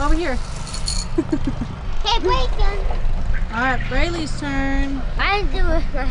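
Young children's voices talking and calling out in short high-pitched bursts, with one held note about five seconds in, over wind rumble on the microphone.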